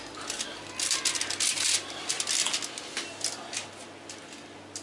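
Aluminium foil crinkling and crackling as it is handled along the edge of a baking tray, in quick clusters of crackles that are loudest in the first two seconds and then thin out.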